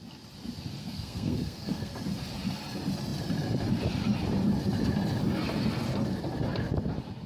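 LNER B1 4-6-0 steam locomotive No. 1264 rolling slowly past close by, its wheels and motion rumbling and clanking over the rail joints. The sound builds from about half a second in and is loudest midway as the engine goes by.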